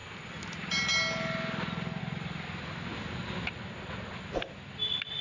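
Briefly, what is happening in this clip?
Outdoor background.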